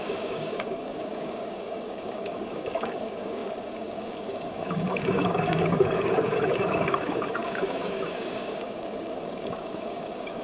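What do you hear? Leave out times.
Scuba diver's regulator breathing, recorded underwater through the camera housing: a short hiss on each inhale and a bubbling rush on each exhale.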